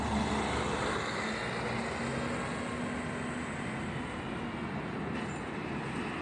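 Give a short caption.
A tram passing at close range: a steady, loud rumble and hiss of its wheels on the rails.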